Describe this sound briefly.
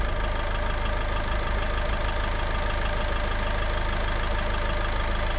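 Cabin sound of a 2010 Skoda Fabia II's 1.6 TDI four-cylinder diesel driving: low engine and road rumble with a regular turn-signal ticking.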